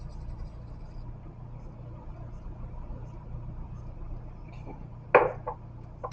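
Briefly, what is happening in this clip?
Small glass spice jar being handled and opened: a few sharp clicks and taps of lid and glass.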